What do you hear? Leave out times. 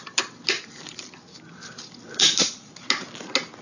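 Scattered sharp clicks and knocks, with rustling between them, as gloved hands work a hand tool on an e-bike's handlebar stem bolts.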